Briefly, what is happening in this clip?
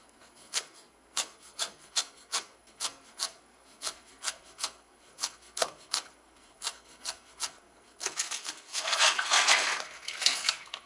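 Chef's knife chopping garlic on a wooden cutting board.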